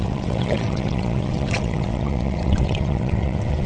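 Water trickling and splashing as a monofilament current net is pulled up out of the river shallows, over a steady low hum.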